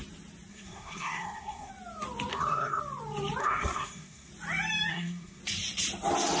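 A cat yowling: one long drawn-out call that wavers up and down in pitch for about three seconds, then a shorter rising call about a second later. Near the end comes a short, loud breathy burst.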